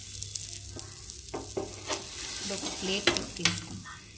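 Flat spatula scraping and knocking against a frying pan as an omelette is folded and lifted out, over a light sizzle of egg frying.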